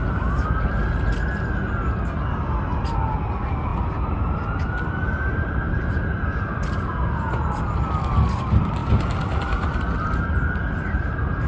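An emergency vehicle siren wailing, its pitch slowly rising and falling about every four to five seconds, over a steady low rumble.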